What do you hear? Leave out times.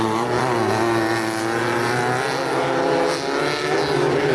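Several off-road race buggy engines running hard on a dirt track, their overlapping pitches rising and falling as they rev and pass.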